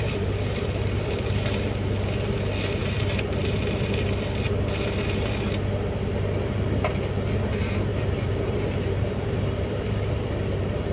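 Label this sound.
arc welding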